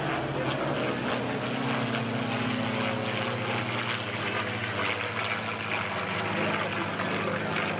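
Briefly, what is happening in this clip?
A P-51 Mustang and a P-40 Kittyhawk in a low formation pass, their V-12 piston engines and propellers making a loud, steady drone.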